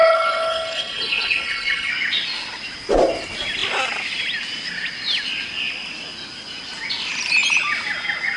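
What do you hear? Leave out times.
Wild birds chirping and calling in the trees.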